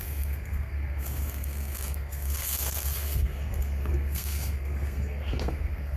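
Footsteps crunching on dry grass and dead leaves, roughly one a second and uneven, over a steady low rumble of wind on the microphone.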